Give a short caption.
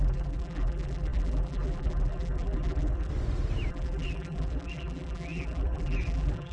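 Low, steady rumble of the Jeep's engine running as it creeps along, mixed with wind on the microphone.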